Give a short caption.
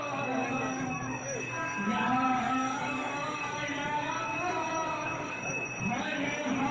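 Live Odia kirtan: a male singer holds long, wavering, gliding notes into a microphone through loudspeakers, with barrel drums (mridanga) playing underneath.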